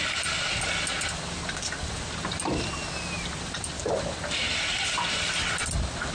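Spinning reel being cranked in two spells, a whirring hiss about a second and a half long at the start and again near the end, as line is won back from a heavy cod bending the light rod. Small clicks and a steady low hum run underneath.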